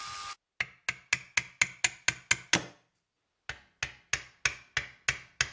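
An electric drill runs briefly and cuts off. Then come two runs of sharp hammer taps at about four a second, nine and then seven, with a short pause between them.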